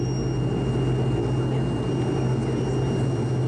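Turboprop airliner's engine and propeller droning steadily at taxi power, heard from inside the cabin, with a thin steady high-pitched whine over the low drone.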